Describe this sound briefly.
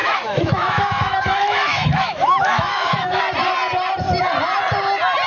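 A crowd of supporters cheering and shouting in celebration of a win, many voices at once.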